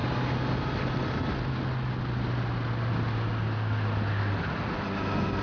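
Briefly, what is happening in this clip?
Motorcycle engine running at a steady cruise with wind and road noise.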